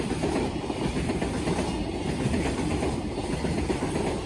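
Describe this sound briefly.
Container freight train wagons rolling past, with a steady rumble and evenly repeating clickety-clack as the wheels cross rail joints and turnouts.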